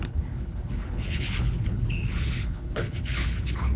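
A wide wash brush is swept across semi-sized Jen Ho paper in overlapping strokes, giving a few faint, soft brushing swishes.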